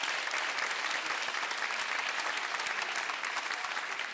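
Audience applauding: many people clapping their hands in a steady, dense patter.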